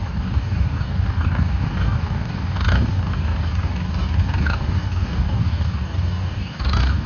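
Engine of a tracked rice carrier running steadily at low speed under a full load of rice sacks, crawling along a slippery grass dike. A few short clatters sound over it, the last near the end.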